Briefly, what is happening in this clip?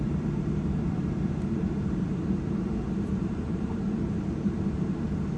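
Boeing 737-800's CFM56-7B turbofan engines heard from inside the cabin, from a window seat by the engine.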